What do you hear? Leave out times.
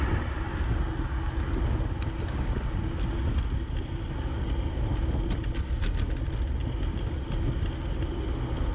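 Steady low rumble of wind and road noise on a microphone carried along a road by bicycle.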